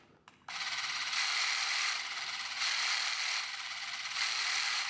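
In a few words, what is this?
film camera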